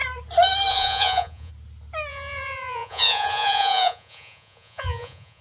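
A series of meows: a few short ones, then three long drawn-out calls, the middle one sliding down in pitch, and a last short falling meow. A low hum from the dancing cactus toy's motor runs under the long calls and stops with them.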